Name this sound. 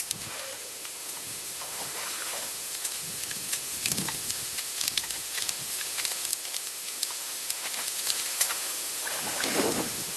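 water splashing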